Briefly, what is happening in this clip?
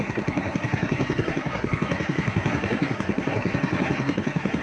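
Large circular saw bench (serkel) running and ripping a mindi log lengthwise, a steady mechanical drone of the machine with the noise of the blade in the wood.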